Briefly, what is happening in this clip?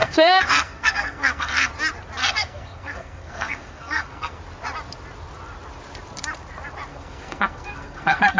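Barnacle geese calling: many short, yapping honks overlapping one another.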